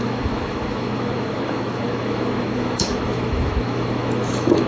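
Two sharp, small metallic clicks, one about three seconds in and one near the end, as a tiny C-clip is worked back onto the governor of a Powerglide automatic transmission, over a steady background hum.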